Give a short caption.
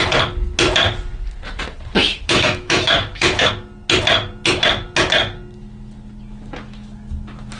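Overhead electric winch hoisting a coyote carcass while its hide is clamped to the floor by vise grips.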